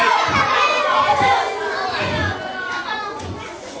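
A tent audience of children chattering and calling out all at once, with several dull low thumps among the voices.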